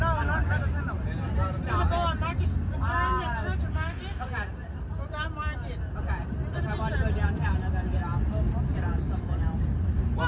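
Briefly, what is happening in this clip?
1934 Blackpool open-top boat tram running along the track, a steady low rumble, with passengers chattering throughout.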